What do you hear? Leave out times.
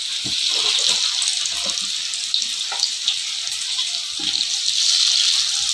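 Marinated chicken pieces deep-frying in hot oil in a kadai, a steady bubbling sizzle. A few short clicks of a utensil come through as more pieces are dropped in and moved about.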